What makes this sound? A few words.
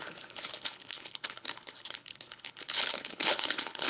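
foil wrapper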